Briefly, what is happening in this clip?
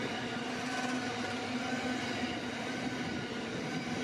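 Loaded coal train's hopper wagons rolling past at speed: a continuous rumble and clatter of wheels on the rails, with a steady ringing tone held over it.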